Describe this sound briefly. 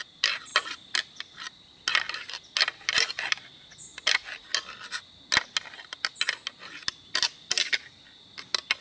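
A pair of whitetail deer antlers rattled together.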